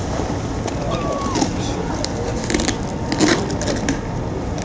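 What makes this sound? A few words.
cat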